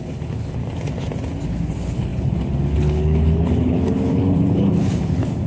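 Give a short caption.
Iveco Daily minibus heard from inside the cabin: steady engine and road rumble while driving.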